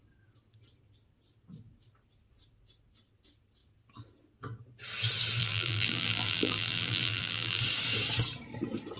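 A tap runs into the sink for about three and a half seconds near the middle, as the razor is rinsed. Before and after it come faint, quick scraping strokes of an Isana Men four-blade disposable razor through lathered stubble.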